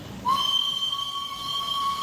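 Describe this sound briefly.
Darjeeling Himalayan Railway steam locomotive.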